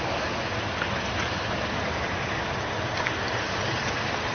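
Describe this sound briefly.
Steady low rumble of a Boeing 747's four jet engines running at taxi power as the aircraft rolls along the taxiway.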